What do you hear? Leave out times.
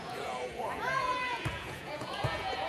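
A basketball bouncing on a gym floor during play, with voices calling out in an echoing hall.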